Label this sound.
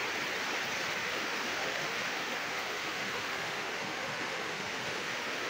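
river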